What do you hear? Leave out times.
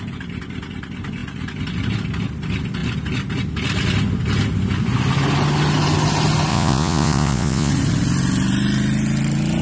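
Engines of a Ford F-250 Highboy pickup and a blue muscle car in a side-by-side drag race.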